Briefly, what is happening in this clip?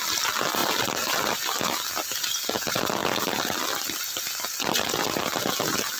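Rain falling and pattering, a steady hiss full of fine ticks.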